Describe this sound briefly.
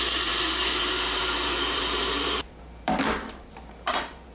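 Tap water running in several stretches, with clicks and knocks of kitchen handling between them.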